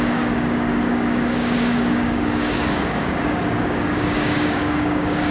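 Loud, steady machinery noise in a tanker's pump room: a dense mechanical din with a low steady hum, part of which drops out about halfway, and a hiss that swells and fades several times.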